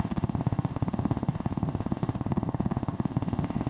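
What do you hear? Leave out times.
Junak M10 motorcycle's single-cylinder four-stroke engine running steadily under way.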